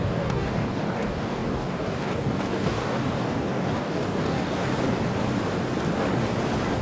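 Steady wash of water and a boat engine's low hum, with wind noise on the microphone.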